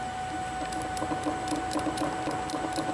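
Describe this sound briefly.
Small screw being turned into the tool head's metal plate with a hex driver.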